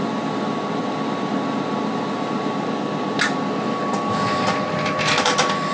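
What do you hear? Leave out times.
The Ameritron AL-82 linear amplifier's cooling fan running steadily and quietly, with a faint steady whine over the hum. A few light clicks and taps come here and there.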